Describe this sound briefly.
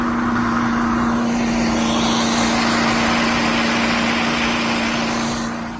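Mud truck engine held at steady high revs, a constant drone. Over it.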